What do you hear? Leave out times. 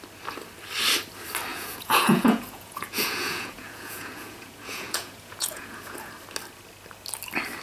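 A man chewing a mouthful of cold Emmentaler cheese, soft and rubbery, with wet mouth clicks and smacks.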